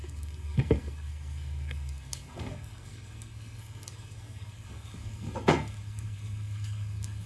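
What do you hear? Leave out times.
Pancake batter sizzling in a nonstick frying pan on a gas stove over a steady low hum.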